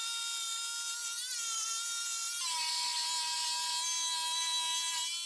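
Electric jigsaw running steadily as it cuts through thick oak, a steady high motor whine over the rasp of the blade. It gets quieter near the end.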